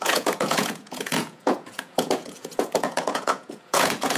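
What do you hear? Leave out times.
Speed Stacks Pro Series 2 plastic sport-stacking cups clattering in a rapid stacking cycle, upstacked into pyramids and downstacked again on the mat.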